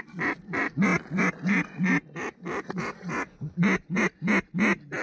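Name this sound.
duck call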